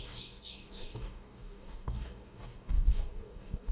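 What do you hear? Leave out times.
Hands kneading soft potato dough in a glass bowl.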